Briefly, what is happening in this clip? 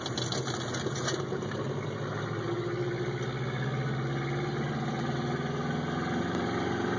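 1984 Subaru GL's EA81 flat-four engine running under way, heard from inside the cabin.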